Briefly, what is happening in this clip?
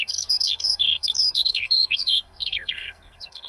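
Songbird singing a long, nearly unbroken stream of quick high chirps and trills, with frequent short downward-sweeping notes.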